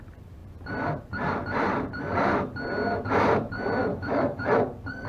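Cordless drill driving a screw through a glued trim strip into a plywood seat edge, run in short trigger bursts of about two a second, each with a brief whine.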